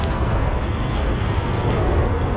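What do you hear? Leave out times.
Knit fabric rubbing against the camera microphone while wind buffets it, giving a steady low rumble with a rustling hiss over it.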